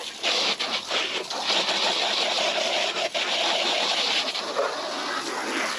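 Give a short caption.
Water spraying in a fine mist, hissing and spattering onto the engine bay as the cleaning chemicals are rinsed off, the spray coming and going in strength.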